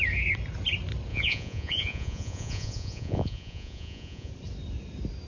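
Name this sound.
bird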